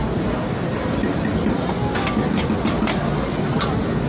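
Busy street background noise with an irregular run of sharp clacks and clicks, about a dozen, most of them in the second and third seconds.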